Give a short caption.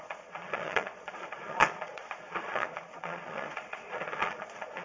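Sewer inspection camera's push cable being pulled back out of the drain line: uneven clicking and rattling.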